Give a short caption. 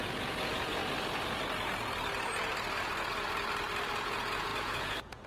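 Tow truck running steadily at close range.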